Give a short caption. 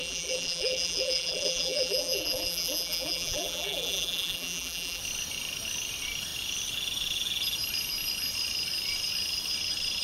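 Night insect chorus.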